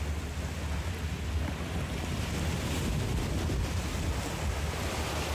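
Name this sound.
waves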